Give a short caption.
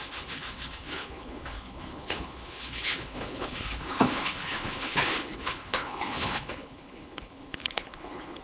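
Handling noises: a string of soft rubs, scrapes and light knocks as a spring-mounted mouse toy on its base is moved and set on a carpeted cat tower.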